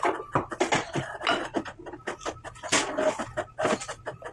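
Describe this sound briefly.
Claw hammer driving nails into a wooden frame: scattered knocks.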